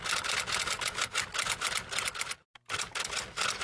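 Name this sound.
typewriter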